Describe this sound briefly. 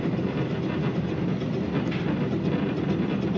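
Narrow-gauge Hunslet steam locomotive No 827 "Sybil" running, heard from on the engine, with its exhaust and wheels on the rails.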